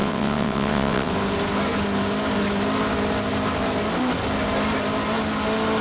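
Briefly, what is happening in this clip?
Volvo 240 rally car's engine heard from inside the cabin, driven hard, its pitch stepping up and down with throttle and gear changes, over loud tyre and road noise.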